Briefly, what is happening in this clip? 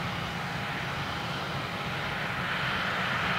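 Airbus A319 jet engines running, a steady rushing sound with a low hum.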